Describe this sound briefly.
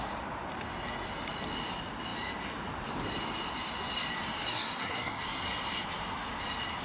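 British Rail Class 153 diesel railcar passing close and pulling away.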